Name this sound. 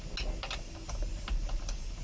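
drill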